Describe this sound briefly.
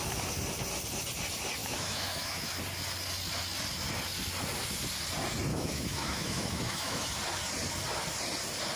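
High-pressure washer jet spraying water onto muddy truck tires and wheels: a steady, loud hiss of spray that shifts abruptly in tone a few times.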